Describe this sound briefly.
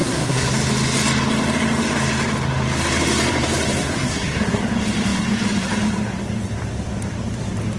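Sprint car's V8 engine running laps on a dirt oval, heard from trackside. The engine note repeatedly climbs as the car accelerates and falls back as it eases off.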